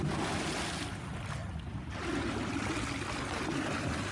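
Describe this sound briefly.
A few light slaps of bare feet running on a wet pool deck.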